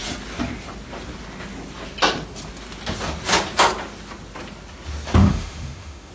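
Washing machine lid and dryer door being opened and handled: a few short knocks and clicks, with a sharp, low thump about five seconds in as the loudest.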